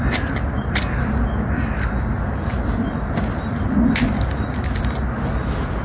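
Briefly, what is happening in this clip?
Steady low rumble of distant city traffic, with a few light clicks and rustles from litter being picked up and bagged.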